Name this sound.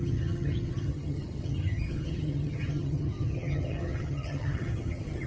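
birds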